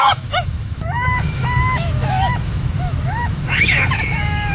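Golden snub-nosed monkey giving a series of short, high-pitched honking squeaks, about two a second, each held level or arching up and down. A louder, rougher cluster comes at the start and again about four seconds in.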